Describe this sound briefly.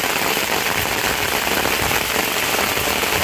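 Heavy rain pouring steadily, an even hiss with no letup.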